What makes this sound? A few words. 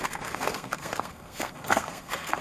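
handling noise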